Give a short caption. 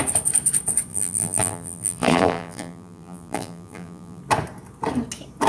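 Seasoning shaken from a small container into a toy mini crockpot.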